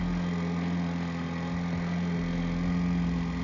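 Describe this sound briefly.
Small kicker outboard motor running steadily at trolling speed.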